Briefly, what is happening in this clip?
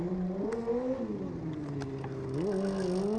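Pocket bike's small engine running under way.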